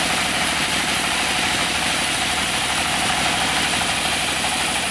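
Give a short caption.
Band sawmill running as a teak plank is ripped through the blade: a continuous loud machine noise with a steady whine.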